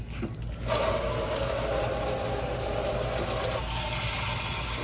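Liquid pouring in a steady stream, starting abruptly about half a second in.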